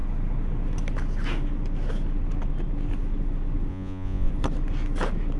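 Mercedes-Benz Citaro G articulated city bus's rear-mounted diesel engine idling steadily at a standstill, a constant low rumble, with a few brief sharp clicks and hisses over it.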